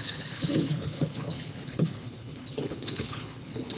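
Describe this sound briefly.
Fish trap (kuruthi) being hauled out of shallow, weedy water beside a small boat: water splashing and running off the mesh, with irregular knocks of the trap against the boat.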